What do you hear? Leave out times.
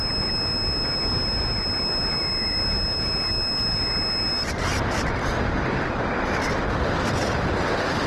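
Airflow rushing over the onboard camera's microphone on a Multiplex EasyGlider Pro RC model glider in flight: a loud, steady rush.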